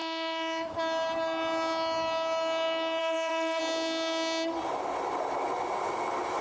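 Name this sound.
train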